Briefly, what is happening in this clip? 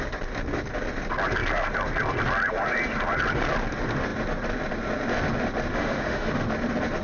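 Loud, steady noise inside an ASK 21 glider's cockpit during an aerotow takeoff: the glider's wheel rumbling over the grass strip and rushing airflow, with the tow plane's engine running ahead.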